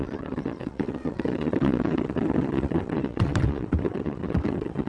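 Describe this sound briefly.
Large aerial fireworks display: a continuous barrage of deep booming shell bursts overlapping one another, with many sharp cracks scattered throughout.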